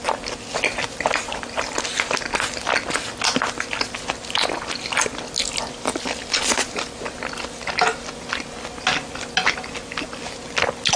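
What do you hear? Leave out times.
Close-miked eating: chewing and biting of rice and stir-fried pork, with frequent sharp clicks of chopsticks and spoon on the bowl.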